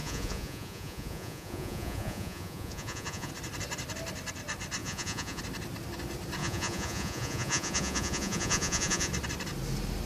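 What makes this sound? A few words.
pencil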